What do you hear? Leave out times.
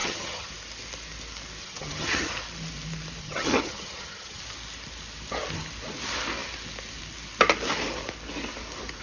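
A spatula stirring and scraping coconut paste frying in coconut oil in a hot pan.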